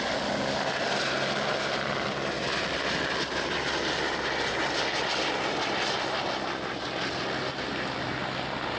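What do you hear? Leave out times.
Helicopter running close by, with a steady rotor beat and a high steady whine, as it lifts off a grassy slope and flies away.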